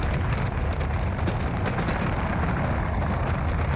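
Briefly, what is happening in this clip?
Timberhawk wooden roller coaster train running along its wooden track: a loud, continuous low rumble with fine rattling clatter of the wheels on the track, swelling a few times as the train goes on.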